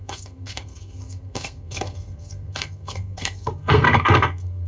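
A deck of large tarot cards being shuffled by hand: a run of quick card flicks, about three a second, then a brief louder rustle of cards about four seconds in.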